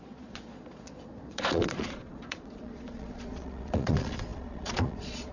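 Refrigerator door pulled open with a loud thump about one and a half seconds in, followed by a steady low hum from the fridge. A couple of lighter knocks follow as plastic containers are set on the fridge shelf.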